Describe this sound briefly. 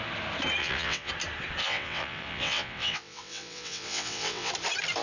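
Knocking and clattering as a plastic grass-catcher bagger is handled and set onto a steel quick-change hitch on a riding lawn tractor.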